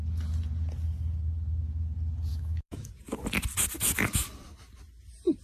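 A steady low hum behind a sleeping adult pug for about three seconds. After a sudden cut, a pug puppy gives several short, sharp yaps and a brief low growl near the end.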